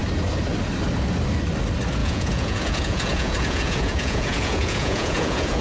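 Freight train rolling past: a loud, steady rumble of rolling cars with the low drone of a diesel locomotive engine.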